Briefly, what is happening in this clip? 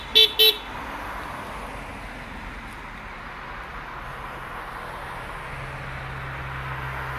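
Car horns from passing convoy cars.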